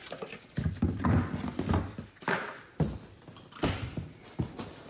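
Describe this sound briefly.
Cardboard packing being handled and pulled out of a large shipping box.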